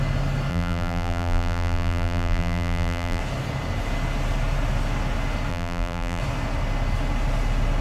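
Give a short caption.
Diesel engine of a Wright-bodied DAF double-decker bus running steadily, heard from inside the driver's cab.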